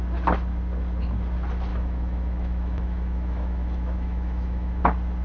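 Steady low electrical hum, with two brief soft taps about half a second and about five seconds in, and faint rustling of Bible pages being handled while a verse is looked up.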